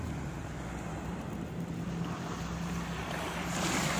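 Beach ambience: wind on the microphone over a steady low hum. A rush of wind noise grows louder near the end.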